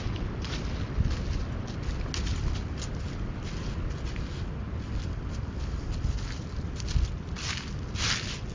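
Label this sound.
footsteps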